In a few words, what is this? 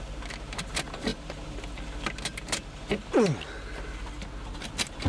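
car engine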